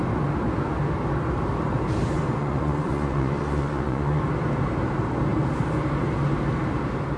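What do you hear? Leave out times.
A car driving at motorway speed, heard from inside the cabin: steady road and engine noise with a strong low rumble.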